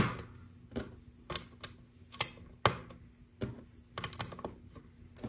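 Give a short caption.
Small plastic LEGO round tiles clicking and tapping irregularly as they are pressed onto the studs of a plate and picked from a loose pile on a tabletop.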